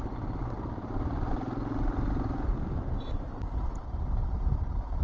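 Motorcycle running on the move, a steady, dense low rumble.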